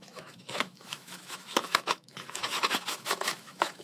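A cardboard box of disposable nitrile gloves being handled and a blue nitrile glove pulled out of it: a run of short crinkling, scratchy rustles, busiest in the second half.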